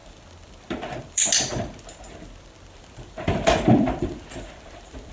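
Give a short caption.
Three sharp, single clicks of a dog-training clicker marking the dog's moves, among soft knocks and scuffles of the dog's paws in and around a fabric suitcase.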